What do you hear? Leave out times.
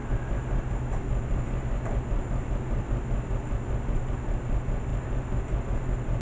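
Steady low background rumble with a faint hiss, broken by a few faint ticks.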